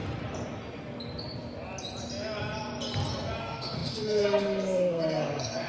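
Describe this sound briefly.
Basketball being dribbled on a hardwood gym floor, its bounces echoing in a large hall, with players and spectators calling out indistinctly throughout.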